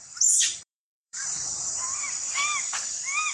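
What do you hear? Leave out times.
Young macaque screaming in distress.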